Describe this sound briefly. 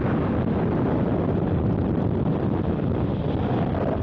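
Loud, steady rush of airflow buffeting the microphone of a camera mounted on the outside of a light aircraft in flight, with no clear engine note.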